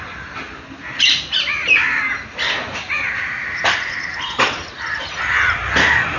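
Green parakeet calling: a string of harsh, screeching calls, starting about a second in and repeating irregularly, some of them short and sharp.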